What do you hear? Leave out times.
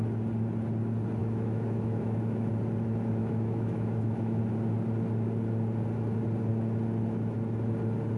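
Pilatus PC-12's single Pratt & Whitney PT6A turboprop engine and propeller in flight, heard inside the cabin: a loud, steady drone with a deep propeller hum and a higher steady tone above it, unchanging throughout.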